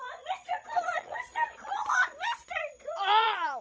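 A child's voice chattering in a play voice, the words not clear, with one long high-pitched squeal that rises and falls near the end.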